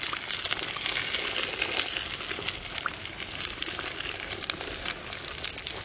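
Dense, steady crackling with wet, sloppy sounds as a rat carcass is dipped and worked in a wok of hot muddy slurry over a small wood fire.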